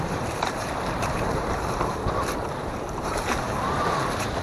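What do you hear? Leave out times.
Wind buffeting the microphone over the wash of open-sea waves against a wooden outrigger fishing boat.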